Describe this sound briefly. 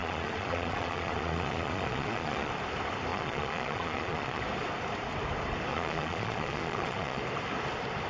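Shallow river water running fast over a stony bed: a steady rushing and babbling.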